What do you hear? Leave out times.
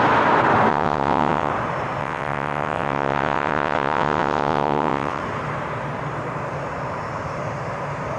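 Jet engine noise from a Boeing E-3B Sentry's four Pratt & Whitney TF33 turbofans running at high power as the jet starts its takeoff roll. It is a steady rumble that swells and fades several times.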